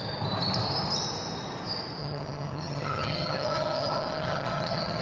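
Indoor basketball game play: shoes squeaking in short high chirps on the court and a ball bouncing. Voices call out, stronger from about halfway through.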